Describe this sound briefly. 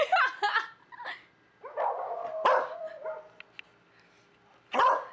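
A dog barking in repeated bouts of several barks.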